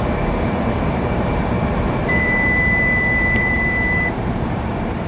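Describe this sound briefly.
Sharp R-21LCFS commercial microwave oven running with a steady hum.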